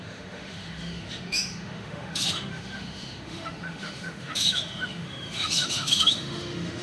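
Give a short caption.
Zebra finches calling in a cage.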